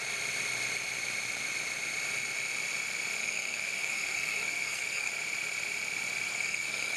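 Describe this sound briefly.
Food processor motor running steadily with a high whine as its blade churns heavy whipping cream into butter.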